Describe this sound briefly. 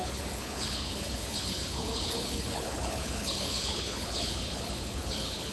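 Steady background murmur and low rumble of an outdoor crowd.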